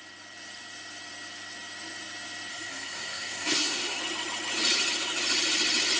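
Drilling machine running with a 5/16 in twist drill cutting into a cast iron valve chest: a steady motor hum and whine, getting louder, with a rougher, louder cutting noise from about three and a half seconds in as the bit bites deeper into the iron.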